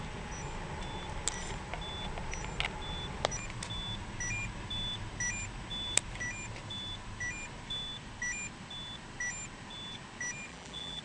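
A car's seatbelt reminder chime beeping over and over, about one and a half beeps a second, because the driver's belt is unfastened; about four seconds in a second, two-note beep joins it. Under it runs the low hum of the car rolling along.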